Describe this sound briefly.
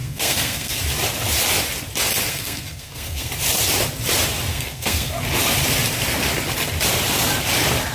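Dry banana leaves crackling and rustling in irregular sharp snaps as they are pulled and torn from a banana plant's trunk.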